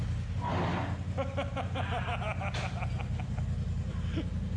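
Polaris RZR XP Turbo's turbocharged twin-cylinder engine idling steadily just after start-up.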